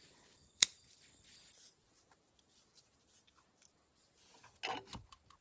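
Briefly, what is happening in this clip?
Hunting gear being handled.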